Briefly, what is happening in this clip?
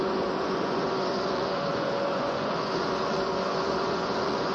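Porsche 956 racing car's twin-turbo 2.65-litre flat-six engine running at a steady pitch, heard from inside the cockpit over a constant rush of noise.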